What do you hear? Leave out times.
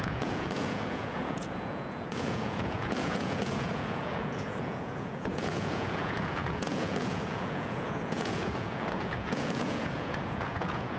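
Aerial fireworks display, a castillo by Pirotecnia Europla: shells and comets bursting in rapid, unbroken succession, a dense barrage of booms and crackle.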